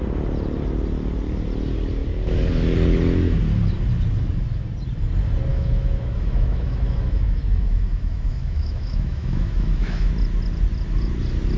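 Motor vehicle engines running, a steady low rumble with one louder swell about two and a half seconds in, as of a vehicle passing close. A few faint, short high chirps sound in the second half.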